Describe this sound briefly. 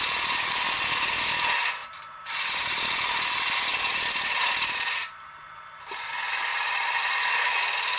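Bowl gouge cutting a large red oak bowl blank spinning on a wood lathe.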